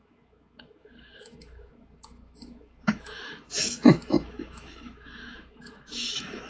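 Irregular clicking of a computer mouse and keyboard as the in-world camera view is steered. The clicks are scattered, with a few louder ones about two and a half to four seconds in.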